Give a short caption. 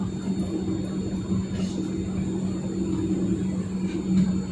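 Cabin noise of a Boeing 737-900ER taxiing, heard inside the cabin over the wing: its CFM56-7B engines running at idle, a steady low drone with a constant hum, and a few faint ticks.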